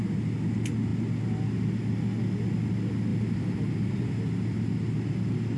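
Steady low rumble of a jet airliner taxiing after landing, heard inside the passenger cabin, with one faint click about half a second in.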